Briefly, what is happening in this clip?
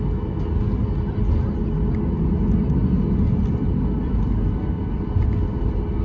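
Cabin noise inside a Boeing 737 MAX 8 taxiing: a steady rumble of its CFM LEAP-1B engines at low power.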